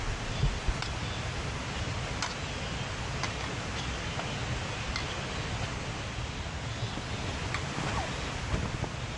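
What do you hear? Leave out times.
Steady rushing of a swollen mountain stream, an even full noise, with a few sharp clicks and knocks on top.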